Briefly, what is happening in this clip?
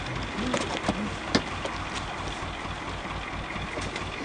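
Handling noise as a pigeon is taken out of a crate.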